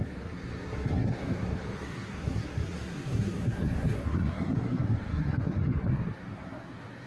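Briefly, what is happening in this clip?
A road vehicle passing: its noise swells.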